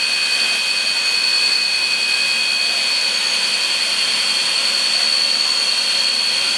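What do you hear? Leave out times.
A steady high-pitched mechanical whine, several pitches held together over a hiss, with no knocks or changes in speed.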